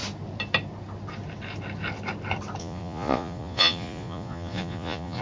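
A metal utensil clicking and scraping against a ceramic plate while a cooked egg pizza is cut into pieces, with one sharp clink a little under three and a half seconds in.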